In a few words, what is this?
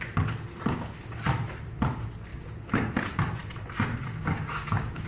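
basketball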